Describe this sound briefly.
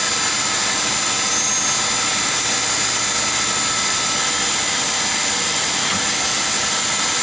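Traub TNL 12 K CNC lathe running, a steady machine hum with several high, steady whines from its spindles and drives.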